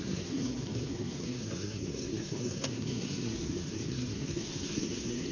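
Steady wind rumble buffeting the phone's microphone, with one faint click a little over two seconds in.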